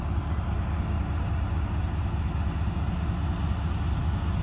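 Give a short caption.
Chinese-built ZCU diesel-electric locomotive hauling an express train past at speed, its engine and the train giving a steady low rumble.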